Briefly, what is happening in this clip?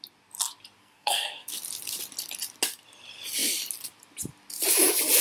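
A man coughing and gagging in a run of harsh bursts, a reaction to having just eaten a crispy fried insect.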